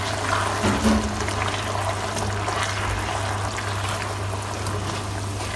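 Meatballs in a thick sauce simmering and sizzling in a frying pan with a steady hiss, while a silicone spatula stirs them, giving light wet scrapes and small clicks.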